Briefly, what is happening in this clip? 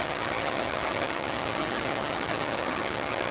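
Steady rushing noise of heavy rain and tyres on a drenched road, heard from inside a Hino Selega HD coach driving through a downpour.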